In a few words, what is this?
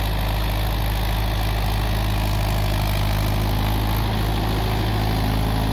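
tractor engine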